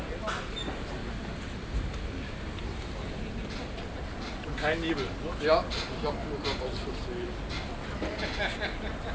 Zellerau, Würzburg, Deutschland - Würzburg, Mainwiesen, Hafensommer Fesival, soundcheck
In the audience area of the outdoor Hafensommer festival venue. The sound of the soundcheck of the Jon Hassel group. Technicians talking in the technic booth, some different instrument sounds and then the sound of Jon Hassel playing the trumpet, a coughing, distant audience movements.
soundmap d - social ambiences and topographic field recordings